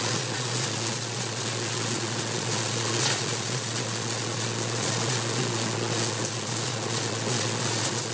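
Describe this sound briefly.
A straw-handling machine running steadily, its rotating drum churning loose straw behind a guard. The sound is a constant low hum under a dense rushing noise.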